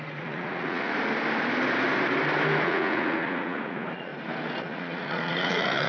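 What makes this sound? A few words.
bus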